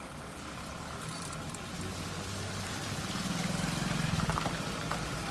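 A motor vehicle passing on the wet road: an engine hum and tyre hiss growing louder to a peak about four seconds in, then easing.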